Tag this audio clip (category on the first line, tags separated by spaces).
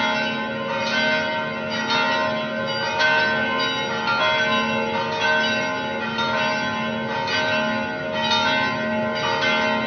Soundscapes > Urban
nice bells